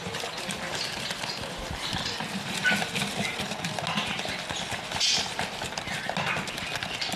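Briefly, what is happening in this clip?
Wire whisk beating egg and sugar in a glass bowl: a fast run of light clicks and taps as the wires strike the glass.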